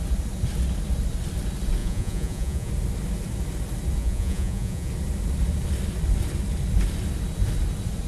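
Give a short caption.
Low, steady rumble inside the cabin of an Airbus A319 taxiing: engine and rolling noise heard through the fuselage.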